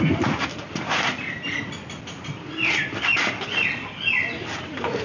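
Scattered knocks and clunks as a heavy lead-acid battery is handled, set down on a concrete floor and lifted into a tractor's battery box. Birds give short falling chirps in between.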